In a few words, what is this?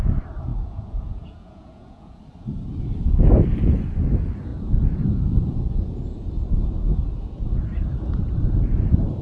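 wind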